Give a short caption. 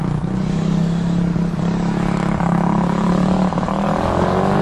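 Single-cylinder four-stroke ATV engine idling steadily.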